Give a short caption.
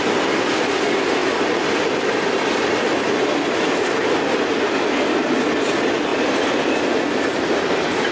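Freight cars of a long CSX mixed freight train rolling past at speed: a steady rumble and clatter of steel wheels on rail, with a faint high wheel squeal at times.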